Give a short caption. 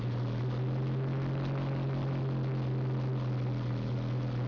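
Porsche 911's carburetted air-cooled flat-six running at a steady fast idle, heard at its tailpipe.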